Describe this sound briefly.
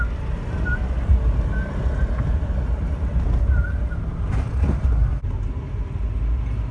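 Steady low rumble of a car driving slowly, heard from inside the cabin.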